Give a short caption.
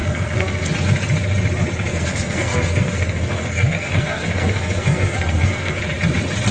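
Fishing boat's engine idling steadily, with water splashing and dripping as a wire fish trap is hauled up out of the sea against the hull.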